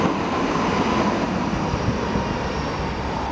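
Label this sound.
light-rail train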